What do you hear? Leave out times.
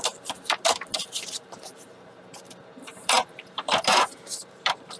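Paper and a sliding paper trimmer being handled: a run of sharp clicks and taps as the cardstock is set against the trimmer's rail, with a few short swishes of the trimmer blade slicing through the paper.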